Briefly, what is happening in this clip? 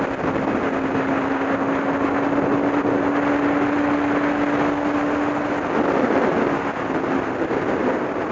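Onboard sound of a racing motorcycle at speed: engine running at a steady pitch under heavy wind rush.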